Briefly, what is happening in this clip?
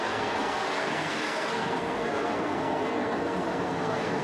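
Engines of several dirt-track racing trucks running around the oval, a loud, steady mass of engine noise.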